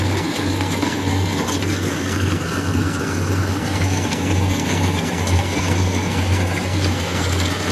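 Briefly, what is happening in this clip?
Kubota rice combine harvester's diesel engine and threshing machinery running steadily under load as it cuts lodged rice, a low pulsing engine drone with dense mechanical noise over it.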